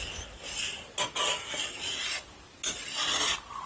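Metal spatula scraping and stirring through milk boiled down to about half in a metal kadhai, in repeated strokes, with two sharper knocks against the pan about a second and about three seconds in.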